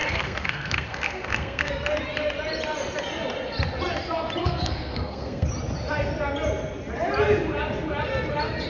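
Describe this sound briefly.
A basketball being dribbled and bounced on a hardwood gym floor during a game, mixed with the voices of players and spectators calling out, with the echo of a large gym.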